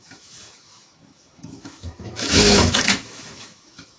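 Sewing machine running a short burst of stitching about two seconds in, lasting about a second.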